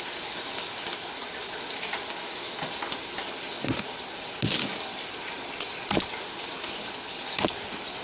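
Four sharp clacks spaced a second or so apart, starting about three and a half seconds in: feeding tongs knocking as an African bullfrog bites at the nightcrawlers held in them.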